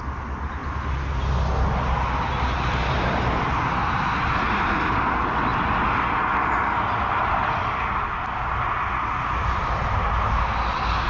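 Steady outdoor background noise: a low rumble that swells and eases, with a hiss above it.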